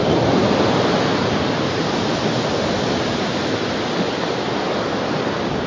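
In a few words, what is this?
sea waves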